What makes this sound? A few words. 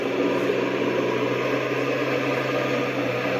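motor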